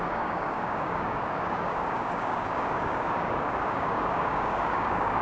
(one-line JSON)
{"date": "2020-03-27 15:25:00", "description": "A rare occasion to witness a Friday afternoon with the entire Commercial Court empty. This popular location usually gathers groups of locals and tourists to a begin their weekend festivities. Even looking into some of the bars, they still had their St. Patrick decorations up.", "latitude": "54.60", "longitude": "-5.93", "altitude": "6", "timezone": "Europe/London"}